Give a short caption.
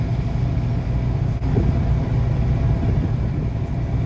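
An engine runs steadily with a low rumble as the vehicle creeps along.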